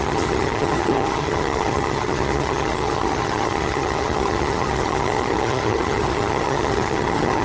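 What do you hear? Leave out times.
A passenger train running at speed, heard from beside a coach: a steady rumble of wheels on rail with a few louder knocks.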